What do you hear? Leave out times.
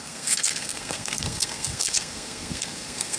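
Brief crackling rustles in a few short clusters.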